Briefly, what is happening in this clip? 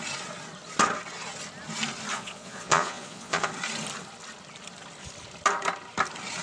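Long-handled metal ladle scraping and knocking against the inside of a large aluminium degh as a pot of beef curry is stirred, a dozen or so strokes at uneven intervals.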